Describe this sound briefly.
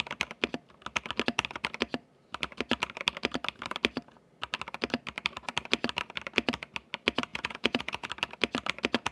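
Dareu EK75 75% mechanical keyboard in a plastic case being typed on.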